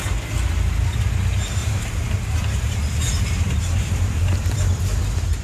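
Steady low rumble inside the cabin of a moving old car with its window rolled down: engine, road and wind noise.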